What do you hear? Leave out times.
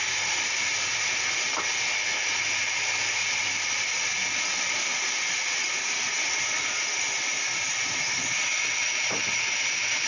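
Large vertical band saw running and ripping a log lengthwise: a steady, loud, hissing whine of the blade in the wood.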